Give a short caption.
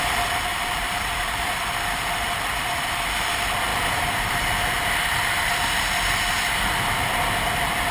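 Paramotor engine running steadily at a constant pitch, mixed with wind noise.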